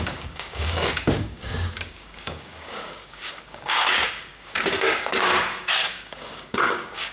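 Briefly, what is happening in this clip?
Handling noise: a resin thermoforming mould panel scrapes and rubs as it is shifted and stood against other moulds. A quieter stretch follows.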